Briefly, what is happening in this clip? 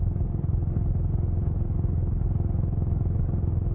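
Motorcycle engine running at a steady cruise, heard from the rider's seat, its note holding unchanged throughout.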